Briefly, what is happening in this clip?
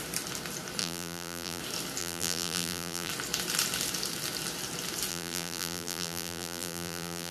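Coconut oil sizzling and crackling in a small steel pan as shallots, dried red chillies and curry leaves fry for a mustard-seed tempering (tadka). It is a steady frying hiss with many small pops throughout.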